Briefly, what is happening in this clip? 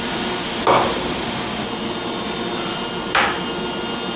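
Steady hum and hiss of a room with running appliances, carrying a few thin steady tones.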